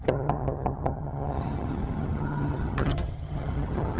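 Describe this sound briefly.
Knocking on a door.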